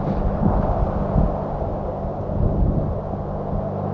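Airplane engine droning steadily, a low, even hum.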